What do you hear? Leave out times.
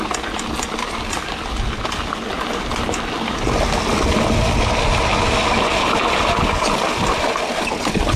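Mountain bike descending a rough dirt and rock trail: tyres rolling and bumping over the ground while the bike rattles and clicks, under wind rumble on the microphone.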